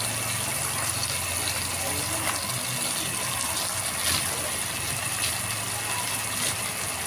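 A steady low hum, like a motor running, goes on throughout. A few light clicks come over it as eggplant slices are laid into a metal wok.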